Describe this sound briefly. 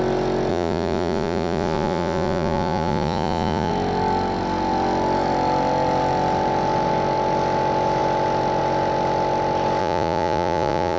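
Air compressor running steadily.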